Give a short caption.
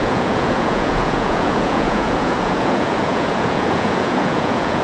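Stream water rushing over rocks in a steady, unbroken rush.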